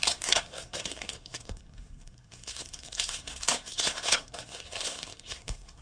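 Trading-card pack wrappers crinkling and tearing as Panini Contenders football card packs are handled and opened by hand, in irregular crackles with a short lull about one and a half seconds in.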